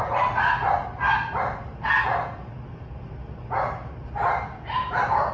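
Dog barking: a run of short, high barks, with a pause of about a second and a half midway.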